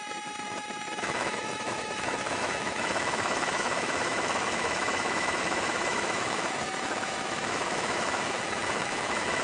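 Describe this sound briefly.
Helicopter noise heard from on board the aircraft: a steady, even rush with constant high-pitched whines, unchanging in level.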